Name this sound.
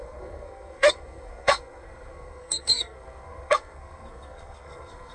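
falcon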